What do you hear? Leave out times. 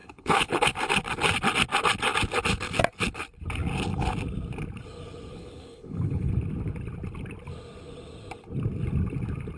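Barnacle growth on a boat's keel being scraped off underwater.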